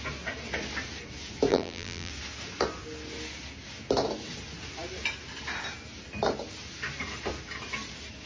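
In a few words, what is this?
wok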